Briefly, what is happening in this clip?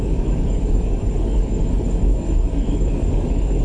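A CSX train of empty coal hopper cars rolling past at speed, its wheels running steadily on the rails without a break, heard from inside a car.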